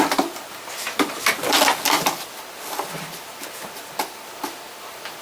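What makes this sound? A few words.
cat claws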